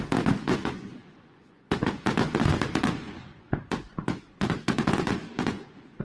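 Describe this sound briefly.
Fireworks display.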